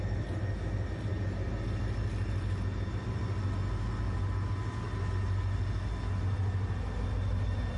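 Two Canadian National diesel freight locomotives passing close by, their engines a steady low drone with a thin steady whine above it. The autorack cars behind them then roll past.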